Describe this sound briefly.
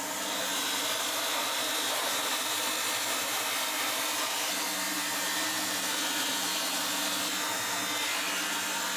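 A power tool running steadily with a gritty, hissing working noise.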